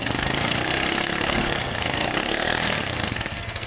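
ATV engine revving under load while one quad tries to tow a stuck Can-Am Outlander free. The pitch climbs and falls twice, then settles back lower, near idle, about three seconds in.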